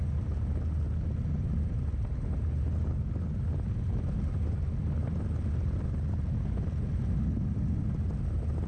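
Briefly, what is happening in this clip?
Single-seat turbine-powered experimental helicopter in flight, heard from inside the cockpit: rotor and turbine running steadily and loudly, with a faint, steady high-pitched tone above the deep rotor noise.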